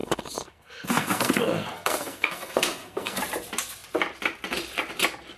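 A string of knocks, clicks and rattles as a metal wheelchair is picked up and handled.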